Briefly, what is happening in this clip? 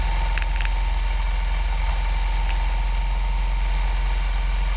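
Motorcycle engine running steadily at cruising speed, heard from the bike itself, with a thin high whine that drifts slightly in pitch.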